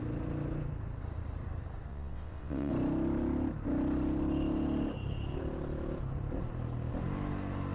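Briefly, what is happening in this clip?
Dirt bike engine heard from the rider's seat.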